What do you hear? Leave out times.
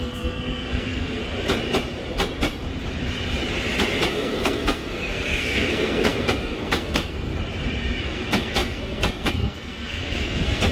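PKP Intercity EU160 electric locomotive hauling passenger coaches out of the station and past, starting with a steady whine and one slowly rising tone.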